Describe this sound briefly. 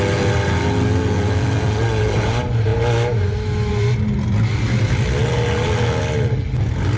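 Engine of a stripped-out compact demolition derby car heard from inside its cabin, revving up and down several times as it is driven.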